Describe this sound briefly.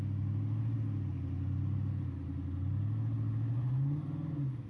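Off-road rock crawler's engine revved hard in repeated bursts while climbing rocks through a creek.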